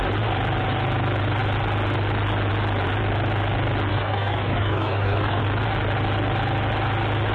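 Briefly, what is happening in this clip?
1987 BMW R80RT's air-cooled boxer twin engine running loud and close on the move, mixed with wind noise.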